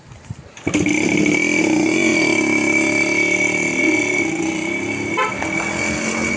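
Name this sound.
engine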